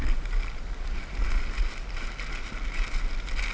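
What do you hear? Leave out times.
Wind rumbling on the microphone, with rustling and light knocks as someone moves about in an inflatable boat.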